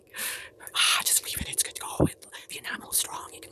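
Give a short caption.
Close-miked whispering with mouth sounds: lip smacks and tongue clicks scattered irregularly through it, over a faint steady hum.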